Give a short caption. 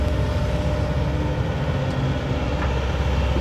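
CASE CX130D crawler excavator's diesel engine running steadily as the machine digs and slews, a continuous low drone with a faint steady whine above it.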